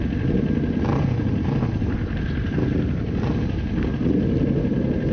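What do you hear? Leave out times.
Small supersport racing motorcycles idling on a starting grid, the nearest engine being the onboard Kawasaki Ninja 400's parallel twin.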